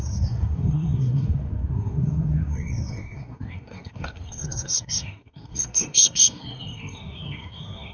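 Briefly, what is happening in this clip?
Blue tit fledglings calling from and around the nest box.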